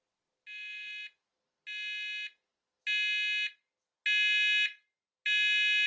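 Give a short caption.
Sonos DC multi-tone fire alarm sounder (Chubb/Esser) beeping through its tone patterns: a few short high-pitched beeps.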